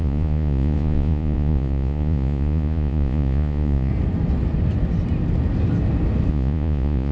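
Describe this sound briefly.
Airbus A319 cabin noise in flight: a steady, low rumble of engines and airflow heard from inside the cabin.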